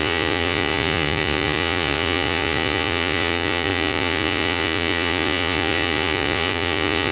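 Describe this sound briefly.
Suzuki Every engine idling steadily at operating temperature, its electric radiator fan not yet running as the coolant climbs toward the fan's cut-in point of about 210 °F.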